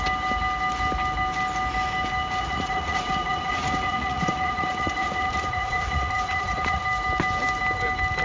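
NS DD-AR double-deck train running slowly in along the platform: a low rumble with a steady high-pitched whine of several pure tones, and one sharp click about three-quarters of the way through.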